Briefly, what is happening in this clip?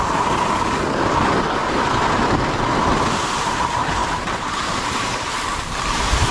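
Skis hissing and scraping over snow through a run of turns.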